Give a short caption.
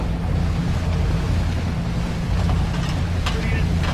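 A sportfishing boat's engines running steadily under way, a constant low drone, with the rush of wind and the wash of the wake.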